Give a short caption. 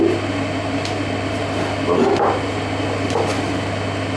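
A ceramic mug being handled on a kitchen worktop: a few soft knocks and light clinks.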